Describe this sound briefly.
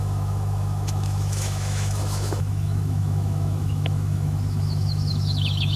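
Small birds singing in short, rapid chirping trills, several times, over a steady low hum.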